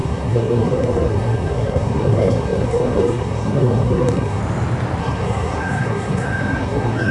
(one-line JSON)
{"title": "Contención Island Day 2 inner northwest - Walking to the sounds of Contención Island: Day 2 Wednesday January 6th", "date": "2021-01-06 11:30:00", "description": "The Drive Westfield Drive Parker Avenue Elgy Road Elmfield Grove Wolsingham Road\nRead names carved into headstones\nwalk to shelter under a yew tree\nA grey wagtail bounces off across the graves\nblackbirds appear on top of walls and scold each other", "latitude": "55.00", "longitude": "-1.63", "altitude": "77", "timezone": "Europe/London"}